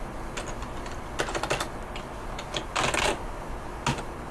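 Typing on a computer keyboard: an uneven run of short key clicks.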